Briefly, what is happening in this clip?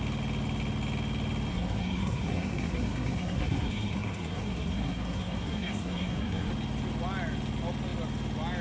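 Diesel engine idling steadily, a close, even drone that holds the same speed throughout.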